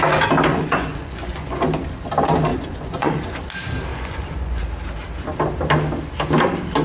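Ratchet strap being released and taken down: the ratchet mechanism clicks and the metal hooks and buckle clink and rattle in short irregular spells, with a single metallic ping about three and a half seconds in.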